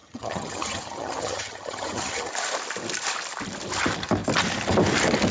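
Footsteps splashing through shallow river water while a kayak is dragged over river stones and gravel, with irregular splashes and scrapes. It gets louder about three and a half seconds in.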